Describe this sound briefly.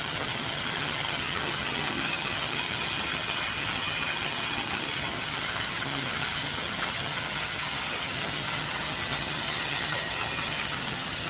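Steady hiss of light rain falling on pool water and the surrounding deck.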